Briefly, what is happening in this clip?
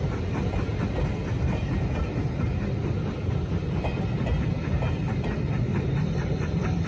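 Passenger coaches of a steam-hauled train rolling past with a heavy, steady rumble, their wheels clicking rapidly over the rail joints.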